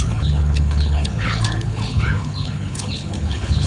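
Short clicks and crackles of crisp grilled quail being broken apart by hand, over a low steady rumble, with a few high chirping calls in the background around the middle.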